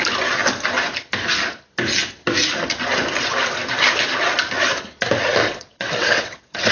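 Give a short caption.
Metal teaspoon stirring and scraping in a plastic bowl of warm water, dissolving yeast, sugar and salt for bread dough, in a run of strokes broken by short pauses.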